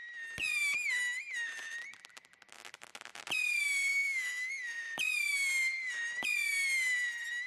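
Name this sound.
firework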